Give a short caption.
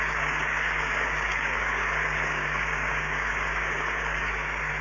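Large audience applauding.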